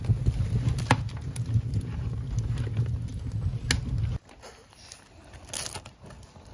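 A loud, steady low rumble with scattered crackles that cuts off suddenly about halfway through. It gives way to quieter crisp crunching and clicking as a metal pizza cutter rolls through a thin, crisp pizza crust on a wooden board.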